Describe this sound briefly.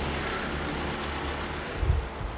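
Isuzu NPR truck's engine idling steadily.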